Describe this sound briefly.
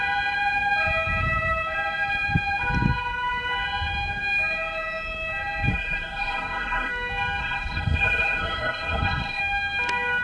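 A Dutch emergency vehicle's two-tone siren, alternating steadily between a high and a low note.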